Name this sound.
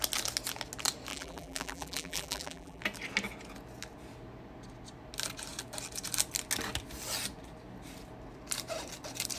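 card pack wrapper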